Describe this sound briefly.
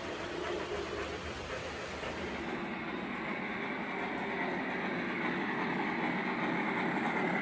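O gauge model trains running on three-rail track.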